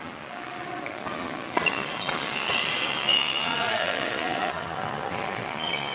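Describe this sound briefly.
Badminton play in a large indoor hall: repeated sharp racket strikes on the shuttlecock and players' voices and calls, with the echo of the hall.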